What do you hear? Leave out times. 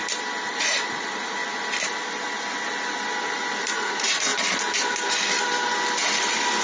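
Electric arc welding on a steel frame.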